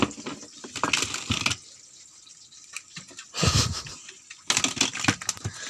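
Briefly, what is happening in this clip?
Irregular wet splashes, taps and knocks as a freshly caught fish is handled over a plastic fish crate.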